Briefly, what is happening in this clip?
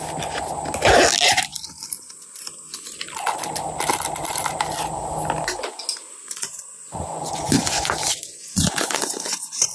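Small plastic containers handled and shaken as confetti and foam beads are sprinkled onto slime.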